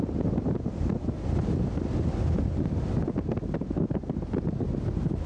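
Wind buffeting the microphone on a ferry's open deck: a loud, gusty rumble with frequent pops.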